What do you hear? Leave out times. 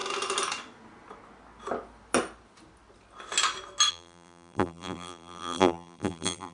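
Metal tools and puller parts clinking and knocking as they are handled and set down on a wooden workbench. A run of small clicks comes first.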